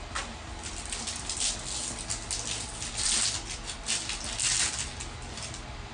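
A foil trading-card pack torn open and its wrapper crinkled by hand: a run of crisp crackling and tearing, loudest about three and four and a half seconds in.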